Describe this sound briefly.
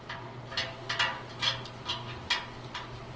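About six light metallic clicks in quick succession, from a bent ring of thick solder wire and a stainless steel fitting being handled against the keg's stainless bottom. A steady low hum sits underneath.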